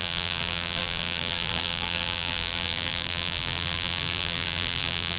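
Massey Ferguson 4235 tractor's diesel engine running steadily under load, heard from inside the cab, with the Taarup silage harvester chopping and blowing grass.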